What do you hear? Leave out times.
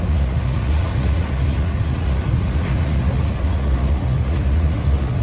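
1968 Chevelle SS's V8 engine idling steadily on a chassis dyno.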